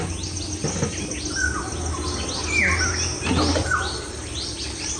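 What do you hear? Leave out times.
Birds chirping repeatedly in short falling notes.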